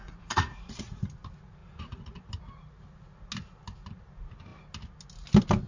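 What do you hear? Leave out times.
Flush cutters snipping the wire leads of components off a circuit board: a string of sharp clicks.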